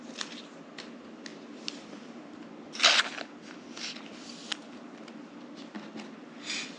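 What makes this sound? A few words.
card pack wrapper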